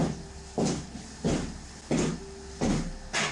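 Footsteps of a person walking on a hard workshop floor: six even steps, about one and a half a second.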